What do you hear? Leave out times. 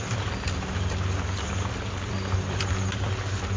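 Outdoor ambience.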